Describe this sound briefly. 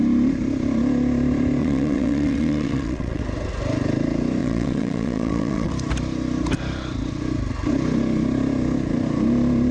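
Dirt bike engine running hard as it is ridden along a trail, its pitch rising and falling with the throttle.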